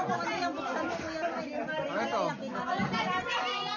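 Several people talking at once, overlapping chatter of a small group.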